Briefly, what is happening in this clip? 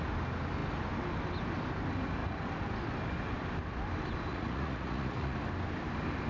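Steady city street traffic.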